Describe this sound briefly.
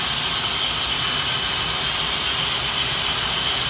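HO scale model freight cars rolling slowly on the layout's track: a steady clatter and rumble of many small wheels on rail, with a steady high whine above it.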